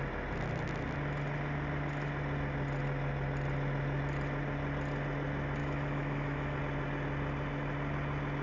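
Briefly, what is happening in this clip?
Heavy diesel engine idling steadily with a regular low pulsing.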